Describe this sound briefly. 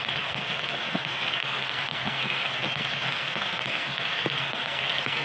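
Steady rain falling on foliage: an even hiss, with many separate drops ticking irregularly throughout.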